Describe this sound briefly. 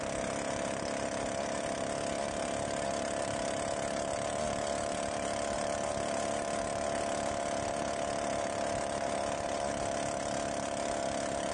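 Small boat engine running steadily, driving a fibreglass skiff along the river, its pitch edging up slightly over the stretch.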